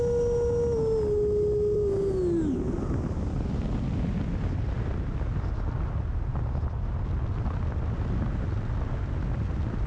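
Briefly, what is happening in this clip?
Electric ducted fan of an FMS Futura 80 mm 6S RC jet, heard from an onboard camera with wind on the microphone. A steady high whine steps down.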